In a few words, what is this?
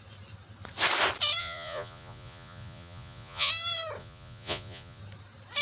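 cat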